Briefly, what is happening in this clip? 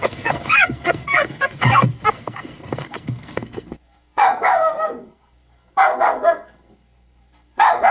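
A puppy yipping and whining in a long run of quick, high squeaks.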